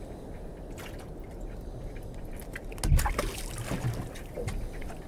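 Sea water lapping and trickling against the hull of a small drifting boat, with scattered small clicks. About three seconds in comes a short, louder splash as a ballan wrasse is dropped back into the sea over the side.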